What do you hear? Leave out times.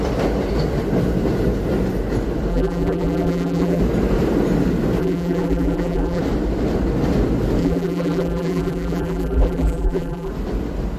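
R44 subway train pulling into the station, its wheels rumbling on the rails.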